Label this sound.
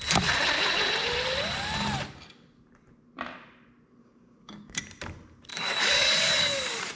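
power driver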